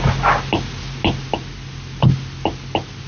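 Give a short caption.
Stylus tip tapping and clicking on a tablet screen while writing by hand.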